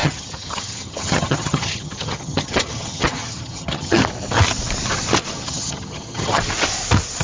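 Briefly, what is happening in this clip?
Pneumatic roofing nail gun driving nails through asphalt shingles: a string of sharp shots at irregular intervals.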